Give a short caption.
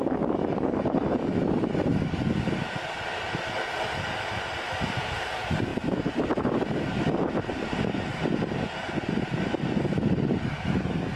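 Gas torch flame rushing steadily while it heats a small piece of metal on soldering bricks to a red glow.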